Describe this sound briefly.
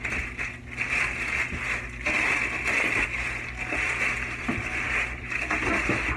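Clear plastic bag crinkling and rustling as a boxed speaker is handled and pulled out of its wrapping.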